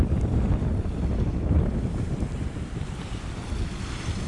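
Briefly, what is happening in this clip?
Wind buffeting the microphone in a steady, uneven low rumble, over the wash of open water.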